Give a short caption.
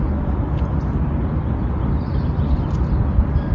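Steady outdoor background noise, mostly a low rumble, with a few faint short high chirps or ticks.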